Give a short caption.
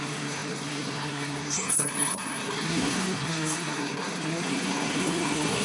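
ADL Trident double-deck bus's diesel engine and automatic gearbox: idling.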